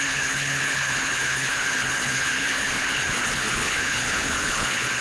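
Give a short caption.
FPV quadcopter's brushless motors and propellers whining, loud and close, the pitch wavering up and down as the throttle changes.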